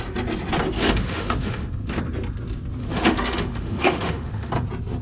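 Irregular rubbing and scraping in short strokes as an old mechanical refrigeration thermostat and its copper capillary sensing line are worked loose and pulled out little by little.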